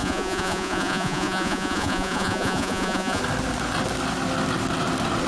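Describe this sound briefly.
Ground fountain firework spraying sparks: a steady hiss with many small crackles.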